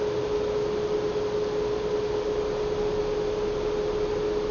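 A steady single-pitched hum, unchanging, over an even background hiss; nothing else happens.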